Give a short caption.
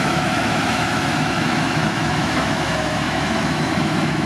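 Motor grader's diesel engine running steadily under load.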